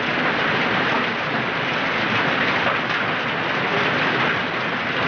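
Heavy hail falling with rain: a dense, steady rush of countless small hailstone impacts on the street and the surfaces around it.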